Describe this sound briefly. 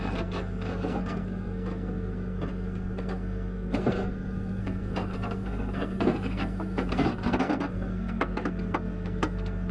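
Backhoe's diesel engine running steadily under hydraulic load.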